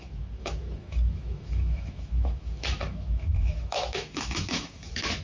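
A cat's claws scratching and tapping at a textured wallpapered wall: irregular scrapes and clicks, busiest about three to five seconds in.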